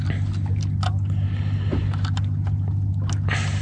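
A steady low motor hum, with light metallic clicks and scrapes from a fork stirring oysters in a cut-open aluminium can.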